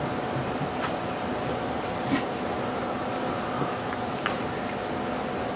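A high chirp repeating in rapid, even pulses, typical of an insect such as a cricket, over a steady hiss. A few faint ticks come through about one, two and four seconds in.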